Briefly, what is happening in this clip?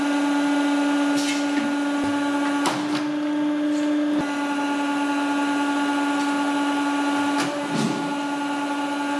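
A brush working adhesive onto a boot's sheepskin lining, a soft rushing sound over a faint steady hum.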